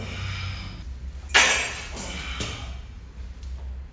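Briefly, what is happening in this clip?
A man breathing hard through a set of barbell front squats: a long breathy exhale.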